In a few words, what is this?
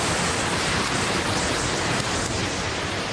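burning matches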